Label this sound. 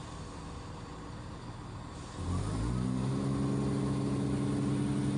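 diesel train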